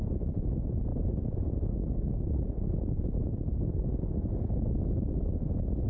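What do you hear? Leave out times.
Steady wind rush buffeting the microphone of a motorcycle riding on a paved road, with engine and road noise mixed in underneath.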